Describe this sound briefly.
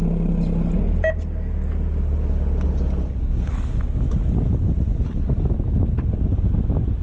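Fishing boat's engine running with a steady low drone.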